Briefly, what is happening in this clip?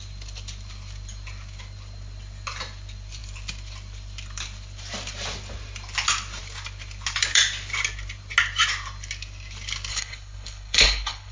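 A knife clicking and scraping against raw oyster shells while they are pried open over a stainless steel sink.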